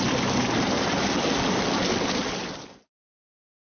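Jeep's front tyre churning through a flooded trail of meltwater and broken ice: a steady rush of splashing water that cuts off abruptly about three seconds in.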